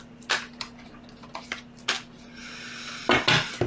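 A deck of tarot cards being shuffled and handled on a table: a series of sharp taps and snaps, a brief sliding rustle about three seconds in, then a few louder clacks near the end.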